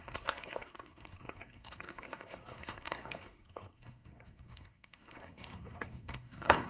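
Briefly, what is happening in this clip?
A pink Roxy rose bar soap being shaved with a metal blade: crisp scraping and crackling as flakes and curls break off.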